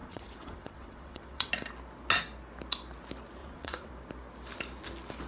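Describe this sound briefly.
A person chewing shrimp and rice, with a metal fork clinking on the plate.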